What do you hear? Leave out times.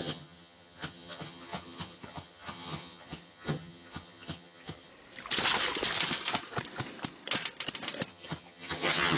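Feral pig moving about inside a wire-mesh cage trap: frequent sharp taps and clicks of hooves and wire.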